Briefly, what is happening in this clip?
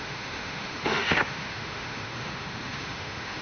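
Outdoor ambience: a steady high hiss.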